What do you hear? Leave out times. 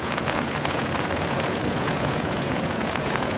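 Heavy rain falling steadily on an umbrella held over the microphone, with a freight train rolling past underneath it.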